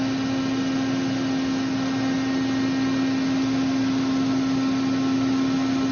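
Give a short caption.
Steady machine hum with one strong steady tone over a noisy whir, from a powered-up Toshiba BTD-200QF CNC horizontal boring mill standing idle with its spindle stopped.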